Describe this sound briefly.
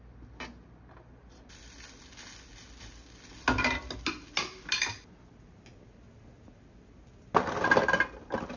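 Home cooking in a frying pan: utensils stirring and knocking against the pan.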